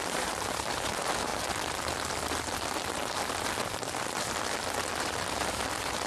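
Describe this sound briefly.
Steady rain falling on open water: countless drops striking the surface in an even hiss that neither builds nor fades.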